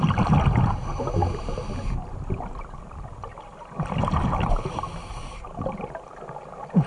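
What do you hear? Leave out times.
Scuba regulator breathing heard underwater.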